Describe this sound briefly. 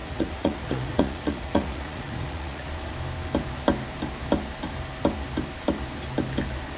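Light irregular clicks and taps from a Volvo TD04HL-15G turbocharger's compressor wheel and shaft being spun and rocked by hand to check for shaft play.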